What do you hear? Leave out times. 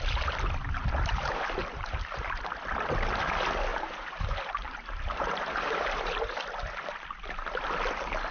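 Stand-up paddleboard paddle strokes through calm water.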